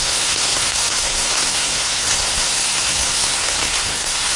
Sound effects > Objects / House appliances
Sizzling food 03
Kitchen cooking sound recorded in stereo.
Cooking, Food, Household, Kitchen